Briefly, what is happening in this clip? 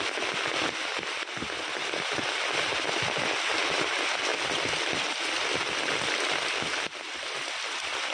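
Heavy rain pouring steadily on leaves and ground: a dense, even hiss with no let-up.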